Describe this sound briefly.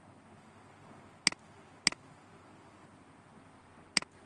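Six sharp, single computer mouse clicks spaced irregularly, over faint steady room hiss.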